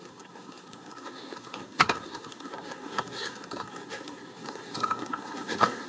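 Hub-drive e-bike climbing a steep dirt track under pedal assist: tyre noise on dirt and small stones with rattles from the bike, growing louder. There is a sharp knock about one and a half seconds in and another near the end.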